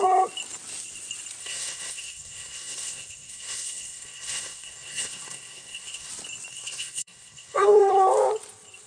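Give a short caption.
Basset bleu de Gascogne hounds giving tongue while working a scent line.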